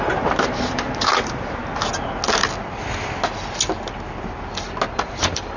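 Irregular clicks, taps and light clatter, about a dozen scattered knocks, from parts being handled and pulled loose while a dishwasher is taken apart for scrap.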